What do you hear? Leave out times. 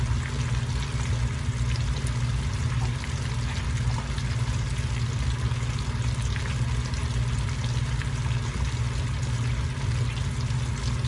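Pork ribs frying in hot oil: a steady sizzle with a few faint pops, over a steady low hum.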